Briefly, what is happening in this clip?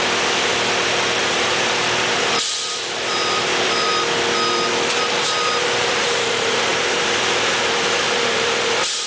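Hydraulic railroad tie-inserter machine running loudly, its power unit holding a constant whine, with the noise dipping briefly several times as it works the ties. Short warning beeps sound in short runs a few times.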